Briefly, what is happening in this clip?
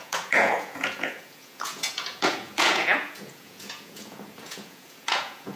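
Light clicks and clatters of small plastic and wire trick toys, a toy shopping cart and rings on pegs, handled by an African grey parrot. The sounds come at irregular intervals.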